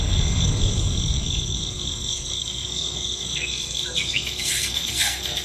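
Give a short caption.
Steady chorus of chirping insects.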